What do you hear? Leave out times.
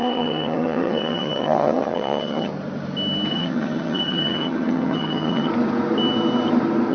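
Kobelco SK200 excavator's diesel engine running under working load, its pitch rising and falling as the hydraulics dig and swing.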